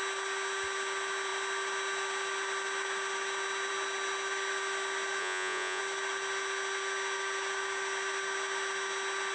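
Hot air gun running steadily: an even whine over the rush of blown air as it heats a metal blade holder to soften the Loctite holding its bearings.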